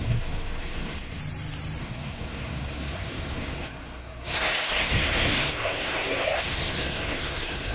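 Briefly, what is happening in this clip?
Food sizzling in hot oil in a kadai, first sliced onions and later yogurt-marinated chicken, stirred with a metal spatula that scrapes and clicks against the pan.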